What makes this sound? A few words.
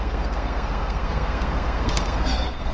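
ambient rumble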